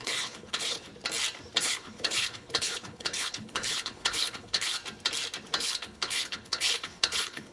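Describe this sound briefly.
Hand ratchet clicking in quick, steady strokes as it runs the front axle-shaft nut up onto the hub.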